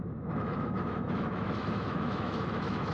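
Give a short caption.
Eicher tractor's diesel engine running steadily under load while it drives a straw reaper (bhoosa machine) that chops straw and blows it out through its spout, a loud continuous mechanical drone heard from the tractor seat.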